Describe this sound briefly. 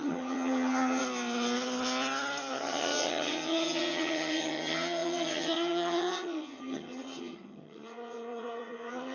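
Micro sprint race car's engine running at speed as it laps a dirt oval.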